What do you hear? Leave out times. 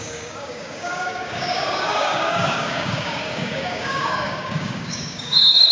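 Youth basketball game in an echoing gymnasium: a basketball bouncing on the hardwood floor amid players' and spectators' shouts and calls.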